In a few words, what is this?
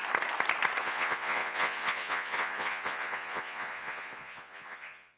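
audience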